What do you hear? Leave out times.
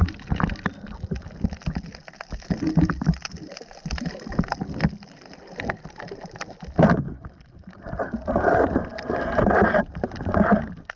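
Muffled water sloshing and gurgling picked up by an underwater camera as it moves through the water, rising and falling in uneven surges.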